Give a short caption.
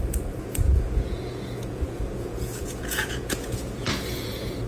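Hands handling trading cards: light rustling and sliding, with scattered soft clicks and a couple of dull knocks.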